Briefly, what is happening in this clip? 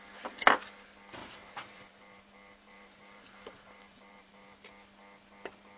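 A few sharp clicks and taps of soldering tools being handled at a circuit board.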